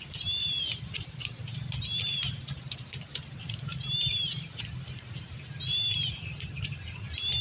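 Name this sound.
bird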